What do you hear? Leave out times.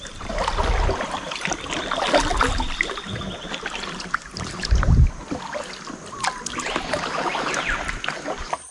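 Kayak paddle strokes.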